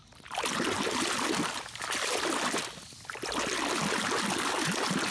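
Pond water splashing and sloshing as a muddy toy truck is swished back and forth underwater by hand to wash the mud off, in two bouts with a short pause about three seconds in.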